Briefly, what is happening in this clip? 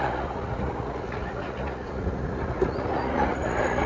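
Small motorcycle engine running as the bike pulls away and rides along a street, with road and wind noise, growing a little louder as it gathers speed.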